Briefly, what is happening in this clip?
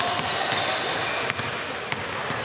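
Basketball gym ambience during free throws: chatter from players and spectators, a basketball bouncing on the hardwood floor, and short high squeaks from sneakers.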